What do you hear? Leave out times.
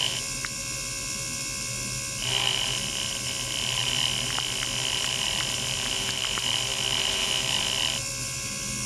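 Electric toothbrush buzzing with its head in a tray of water, switched on and off.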